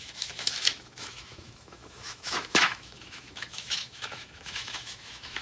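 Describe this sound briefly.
Rustling and crinkling of a thin translucent cover sheet as hands lift and peel it back from a printed illustration. The strokes are irregular.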